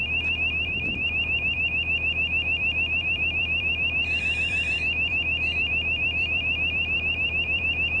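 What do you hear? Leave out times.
Diesel generator of an SMC TL-90 mobile lighting tower running steadily.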